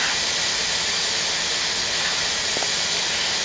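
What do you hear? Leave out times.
Plastic welder's air stream hissing steadily at a constant level while a bead of welding rod is laid on a plastic headlight tab.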